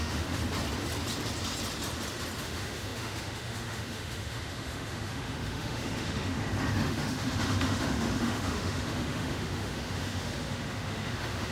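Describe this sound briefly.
Intermodal freight train's cars rolling past, a steady rumble of wheels on rail with rapid clicking, swelling and easing slightly as the cars go by.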